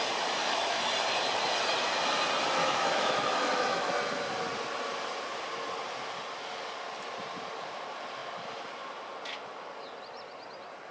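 TGV high-speed train running past and receding: a steady rush of rolling noise with faint steady tones, fading gradually as it draws away. A few short high chirps near the end.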